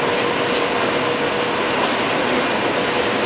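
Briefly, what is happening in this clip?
Inside a passenger car of an EP2D electric commuter train running at speed: a steady rolling rumble with a steady whine running through it.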